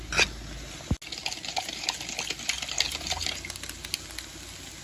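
A fork stirring stir-fried penne and vegetables in a frying pan, the fork clicking and scraping on the pan in quick small ticks over a faint hiss. One sharp knock about a second in.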